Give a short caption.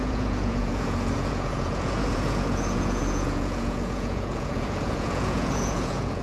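MSRTC state transport bus's diesel engine running steadily as the bus pulls away and drives through town, heard from inside the cab.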